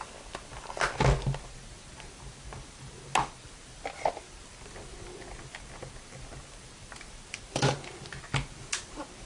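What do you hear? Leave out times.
Scattered sharp clicks and knocks from a cassette recorder's chassis and faceplate being handled, turned over and set down on a workbench.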